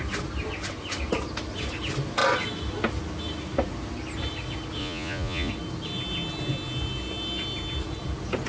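Small metal starter parts clinking and scraping in a steel bowl as they are cleaned, with one sharp clack about two seconds in. Birds chirp in the background over a faint steady hum.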